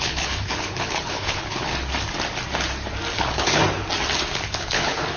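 Plastic snack packets crinkling and rustling as they are torn open and rummaged through, a dense run of quick, irregular crackles.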